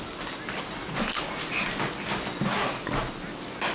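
Close-up eating sounds: a mouthful of food being chewed, with a few light clicks.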